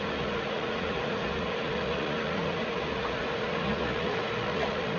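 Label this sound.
machine hum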